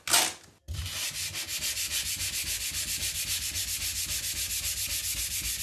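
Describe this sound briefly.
Sandpaper on a hand sanding block rubbed over a hardened porcelain chip-repair patch on a bathtub, sanding the filler down flush. A few separate strokes come first.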